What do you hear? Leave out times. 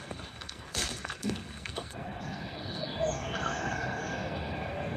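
A few sharp clicks.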